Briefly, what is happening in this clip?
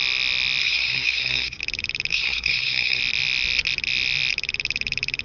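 Homemade reversing buzzer, an ordinary relay wired to interrupt itself and drive a small round speaker from a 12 V battery, giving a continuous, high-pitched harsh buzz that holds steady in pitch.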